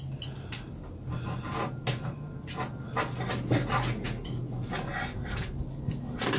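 Serrated knife sawing through grilled meat, with the knife and a fork scraping and clicking against the pan in irregular strokes.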